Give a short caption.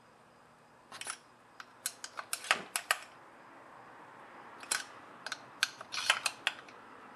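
Torx screwdriver turning and tightening the cylinder bolts on a Stihl MS260 chainsaw: irregular sharp metallic clicks and ticks, coming in short clusters as the bolts are worked in turn.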